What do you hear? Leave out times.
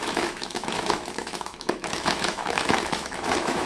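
Foil-lined plastic potato chip packet being squeezed, torn open and pulled apart by hand.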